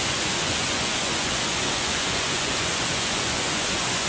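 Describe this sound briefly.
Steady rushing of a waterfall close up: brown, rain-swollen water pouring over a rock ledge into a pool below.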